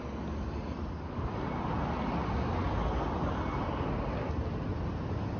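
Road traffic noise on a city street, a steady rush that grows louder toward the middle as vehicles pass and eases slightly near the end.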